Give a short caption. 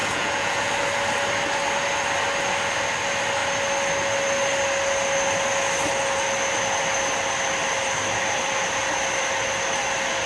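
JR West 321 series electric train running at a steady speed, heard from on board: a constant rumble of wheels on rail, with a steady whine held at one pitch throughout.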